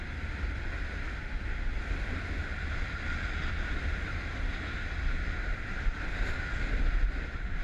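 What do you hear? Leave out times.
Wind rushing over an action camera's microphone, with a steady low rumble and the hiss of edges sliding over packed snow as the rider carves down a groomed ski run.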